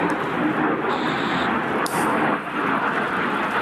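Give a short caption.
A Yakovlev Yak-130's twin turbofan engines running loud and continuous as the jet manoeuvres through aerobatics. The jet noise is dense and unbroken.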